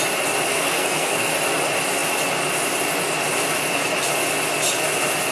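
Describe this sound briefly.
Meopta Optilux 85103 film projector's motor running steadily in rewind, spinning the reels with a whir and a steady high whine.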